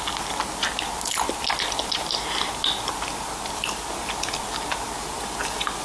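A person chewing a mouthful of soft cake coated in white chocolate, heard as quiet, irregular small mouth clicks.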